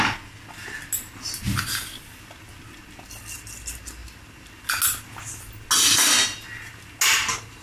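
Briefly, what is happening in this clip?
Metal utensils clinking and knocking against a small pan and a steel bowl during tempering of mustard seeds in hot ghee.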